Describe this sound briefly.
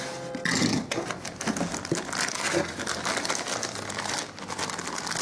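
Clear plastic bags holding toy figures crinkling and rustling as they are handled and lifted out of a cardboard box.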